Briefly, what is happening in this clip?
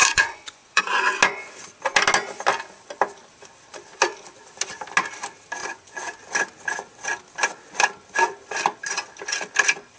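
Screwdriver turning out a screw in a computer case.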